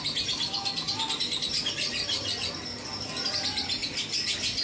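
Young lovebird, about three months old, singing a long rapid chattering trill of shrill high notes, many a second, breaking off briefly about two and a half seconds in and then resuming.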